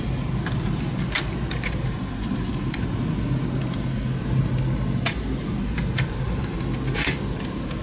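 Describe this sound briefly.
Scattered small clicks and taps of a scale model car's parts being handled and fitted together.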